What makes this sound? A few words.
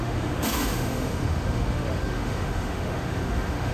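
subway train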